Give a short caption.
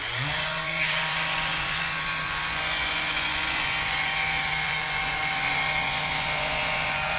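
SWIX Evo Pro electric edge tuner running, its fine stone spinning at high speed and grinding the side edge of a ski.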